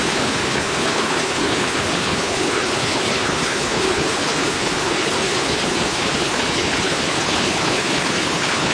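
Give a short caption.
Waterfall and cascading stream water rushing steadily, an even, unbroken hiss.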